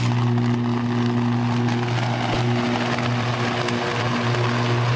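Electrical arc drawn by a high-voltage switch opening under load: a loud, steady buzzing hum with a dense hiss over it.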